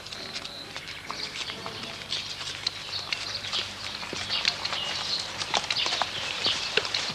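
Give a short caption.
Songbirds chirping and twittering in woodland, many short high calls overlapping, with scattered sharp clicks among them.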